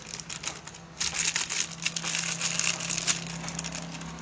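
Thin plastic bag of cornstarch crinkling as it is squeezed and shaken out by hand, the crackling densest from about a second in until near the end, over a steady low hum.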